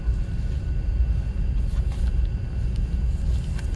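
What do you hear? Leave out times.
A steady low rumble throughout, with a few faint light taps and rustles as hands handle a shrink-wrapped CD box set.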